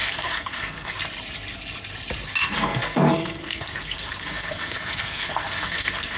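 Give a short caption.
Tap water running steadily into a stainless steel sink while dishes are washed by hand, with a few sharp clinks of plates and bowls knocking together.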